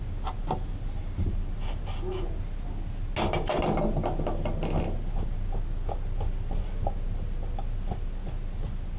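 Scattered light clicks and knocks of small objects being handled and set down, with a louder clatter of a few knocks about three and a half seconds in.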